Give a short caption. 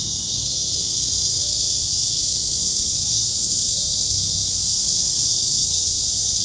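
Chorus of cicadas buzzing in a continuous high-pitched drone.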